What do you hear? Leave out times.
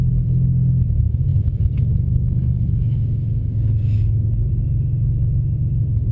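Turbocharged 4.0-litre V6 of a 2007 Ford Mustang with a dual exhaust, running at low speed with a steady low rumble.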